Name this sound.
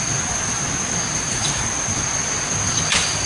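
tool strikes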